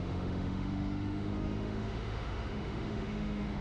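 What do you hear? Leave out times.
Motorcycle engine running on the move, its pitch rising and falling again and again with throttle and gear changes, over steady wind noise on the microphone.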